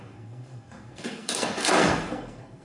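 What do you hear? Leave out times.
Caracal biting and tearing at a cardboard box.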